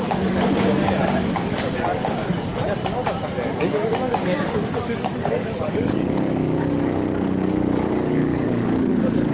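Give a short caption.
A horse's hooves clip-clopping on the asphalt as it walks past pulling a carriage, among crowd voices.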